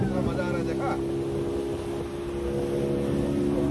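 Motorboat engine running steadily at speed, a continuous even drone that holds its pitch.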